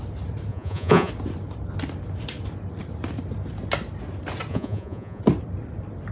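Rabbits hopping about on foam floor mats and wooden hideout houses: scattered light clicks and knocks, with a loud thud just over half a second in and a smaller one about two-thirds through, as rabbits jump onto and land on the wooden houses.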